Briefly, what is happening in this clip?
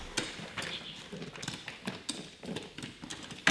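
Footsteps on a hard floor, an irregular run of taps and knocks with scattered rustling.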